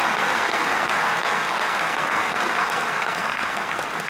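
Audience applauding: a dense patter of many hands clapping that tapers off slightly toward the end.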